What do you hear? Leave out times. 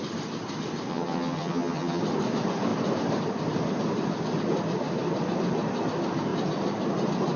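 Rumble and clatter of a small-gauge steam train's wheels running on the rails, heard from aboard the train.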